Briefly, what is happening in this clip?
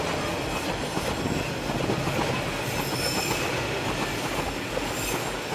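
Container freight train rolling past, its wagons' wheels clicking over rail joints, with brief high wheel squeals now and then.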